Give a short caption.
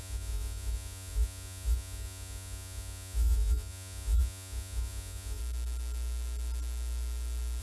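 Steady low electrical hum, mains hum in character.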